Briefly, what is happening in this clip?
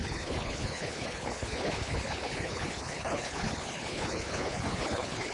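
Steady rushing noise with an uneven low rumble beneath it.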